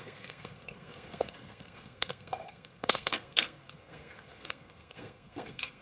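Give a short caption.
A metal fork clinking and scraping in a glass jar as sliced jalapeños are fished out, with many irregular light clicks and taps.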